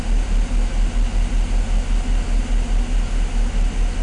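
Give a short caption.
Military vehicle's engine idling, heard from inside the cab.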